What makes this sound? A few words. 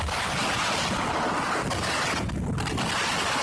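wind noise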